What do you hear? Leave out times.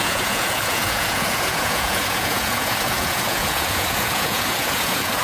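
Two small waterfalls in a mountain stream pouring over rocks into a pool: a steady splashing of falling water, mostly high in pitch with little low rumble.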